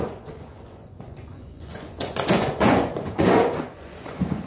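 Packing tape being cut and ripped off a cardboard shipping box: several short, crackling tears, the loudest in the second half.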